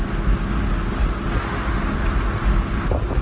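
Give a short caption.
A road vehicle pulling away.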